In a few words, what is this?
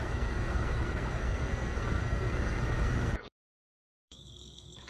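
tractor engine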